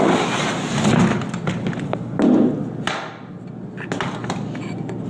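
A door being worked and pushed shut, giving sharp knocks and latch clicks, the loudest about two seconds in, with a rustling noise before them. The latch is not catching properly.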